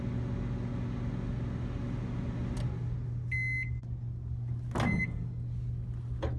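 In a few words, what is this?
microwave oven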